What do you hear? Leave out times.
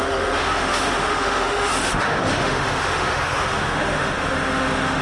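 Caterpillar 988H wheel loader's diesel engine running steadily, its note shifting a few times as the machine is worked. A few short knocks sound over it.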